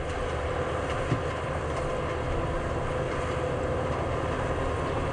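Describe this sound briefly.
Heavy diesel earthmoving machinery, bulldozers and dump trucks, running and working: a loud, continuous deep engine rumble.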